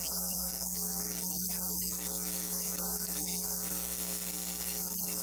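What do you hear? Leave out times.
Steady electrical mains hum with a faint hiss, and nothing else.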